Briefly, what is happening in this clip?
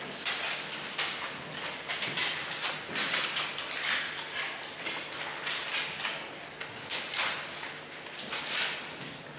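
Irregular scuffs, slaps and shuffles from several barefoot performers moving about on a hard floor, short sharp noises coming unevenly and overlapping.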